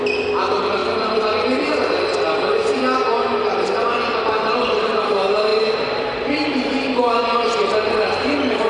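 Tennis ball struck by rackets in a baseline rally, a sharp hit every second or two, under a commentator's voice.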